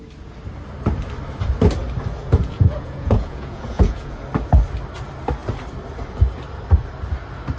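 Footsteps climbing the stairs of a double-deck railway carriage, a heavy thud about every three-quarters of a second starting about a second in, over a faint steady hum.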